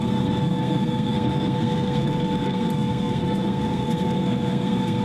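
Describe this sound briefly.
Jet airliner cabin noise in cruise heard from a window seat: a steady low rumble and rush of engines and airflow, with a few constant high-pitched whining tones over it.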